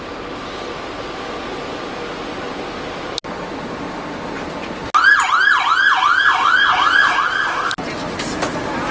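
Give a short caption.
Running noise from inside a moving tram, a low rumble that changes abruptly several times as short clips are cut together.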